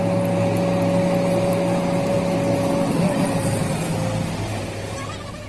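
Heavy truck's diesel engine running as the truck drives past, a steady drone with a high steady tone over it, fading over the last couple of seconds.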